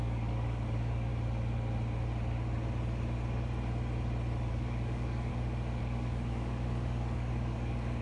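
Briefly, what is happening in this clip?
Engine running steadily: an even, deep drone with little change in level throughout.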